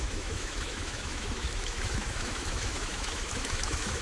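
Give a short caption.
Shallow rocky stream flowing over stones, an even rushing sound, over a heavy low rumble of wind on the moving camera's microphone.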